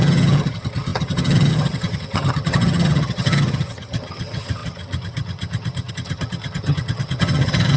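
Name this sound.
ATV engine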